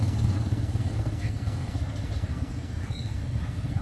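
Motor scooter engine running close by with a fast, even low pulse, easing off slightly after the first second or so.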